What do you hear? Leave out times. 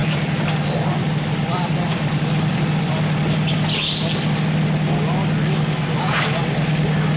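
An engine idling steadily, a low even drone.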